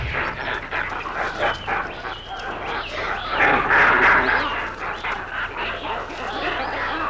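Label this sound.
monkeys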